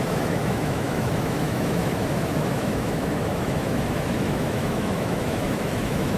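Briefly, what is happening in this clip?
Mountain stream rushing over rocks and small rapids: a steady, even noise of fast-flowing water.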